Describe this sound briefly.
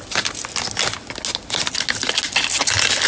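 Small clear plastic bag crinkling and rustling as a strand of faceted stone beads is slipped into it.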